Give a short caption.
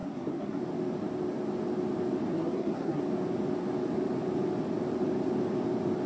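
Steady room tone.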